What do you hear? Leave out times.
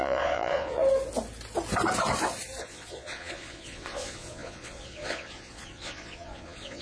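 White Aseel chickens calling: an adult clucks and calls.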